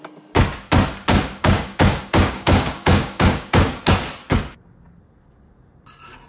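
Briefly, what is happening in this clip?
Barrel being hammered into a rifle's upper receiver.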